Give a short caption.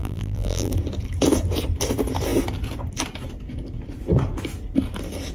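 A person chewing and biting baked whole chicken, with many small clicks of mouth and food sounds throughout.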